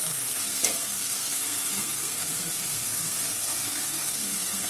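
Onion and spice paste sizzling steadily in hot oil in a kadai as the masala fries, with one brief tap about a second in.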